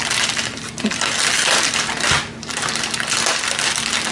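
Small clear plastic bags of diamond-painting drills crinkling and crackling as they are handled and unfolded, with one dull knock a little past halfway.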